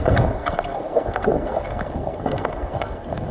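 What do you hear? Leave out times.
Footsteps of a person walking over rough ground.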